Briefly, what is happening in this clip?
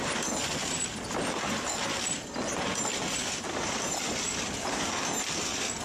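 Water-powered sash sawmill cutting a log: the up-and-down saw blade rasps through the wood in repeated strokes over the clatter of the wooden mill works.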